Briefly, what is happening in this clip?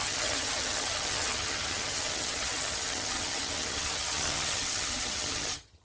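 Garden hose spray nozzle spraying water onto a silkscreen in a metal washout booth, washing out the unexposed photo emulsion to reveal the design.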